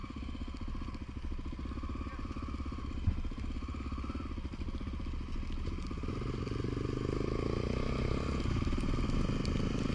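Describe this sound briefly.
Motorcycle engine running steadily while riding a dirt road, heard from the bike itself, with a dense crackle of wind and road noise.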